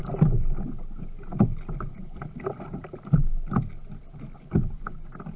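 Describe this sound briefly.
Viking Profish Reload sit-on-top kayak under way: water sloshes and splashes against the hull, with many irregular short knocks and splashes as it is paddled.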